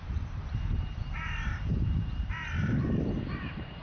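A crow cawing: two harsh caws about a second and a half and under three seconds in, then two shorter ones near the end, over a low rumble.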